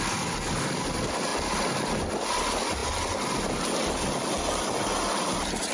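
Motorcycle running at riding speed, heard from the rider's position, with heavy wind buffeting on the microphone that comes and goes in gusts.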